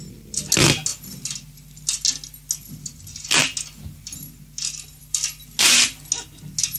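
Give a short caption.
Noise-rock passage of irregular clattering and sharp knocks with dense high crackle over a steady low hum.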